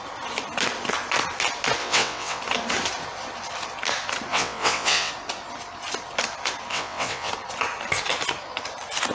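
A deck of tarot cards being shuffled by hand: a quick, uneven run of soft card slaps and clicks that thins out near the end.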